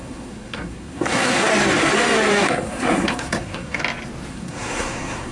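Cordless drill driving a screw to fasten a metal L-bracket, running for about a second and a half with its motor pitch wavering under load. A few sharp clicks follow.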